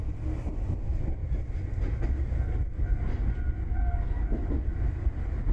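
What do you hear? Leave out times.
Choshi Electric Railway railcar running along the track, heard from inside the cab: a loud, steady low rumble of wheels on rail with some clatter from the track.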